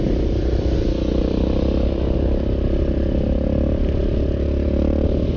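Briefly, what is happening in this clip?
Husqvarna 701's big single-cylinder engine running hard under the rider, heard from a helmet-mounted camera over a heavy low wind rumble.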